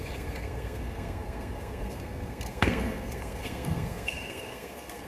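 Low murmur of a hushed arena, broken by a sharp tap of a table tennis ball about two and a half seconds in, a softer knock about a second later, and a brief high squeak.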